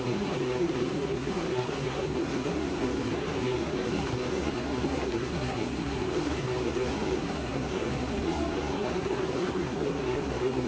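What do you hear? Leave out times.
Cabin sound of a De Havilland Canada Dash 8-400's turboprop engines and propellers running at steady low power while the aircraft taxis: a constant propeller drone with a steady hum over a low rumble.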